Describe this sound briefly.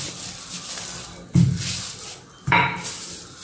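Clear plastic bag crinkling and rustling as dough inside it is pressed flat by hand and rolled out with a wooden rolling pin on a granite countertop, with several sharp knocks spread through it.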